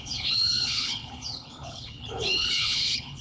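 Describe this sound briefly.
Cucak kopi nestlings calling from their nest basket: about six short, harsh squawking begging calls in a row as the chicks are handled.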